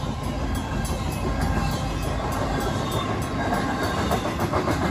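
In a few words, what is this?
freight train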